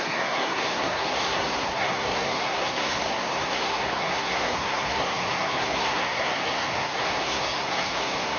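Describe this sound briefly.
Freight train container wagons rolling past at speed, the wheels clattering steadily over the rail joints.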